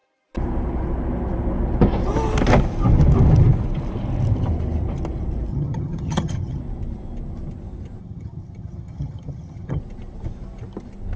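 Car driving, heard from inside the cabin: a loud low rumble of road and wind noise. About two seconds in it grows louder, with knocks and rattling, then goes on with scattered clicks and cuts off suddenly near the end.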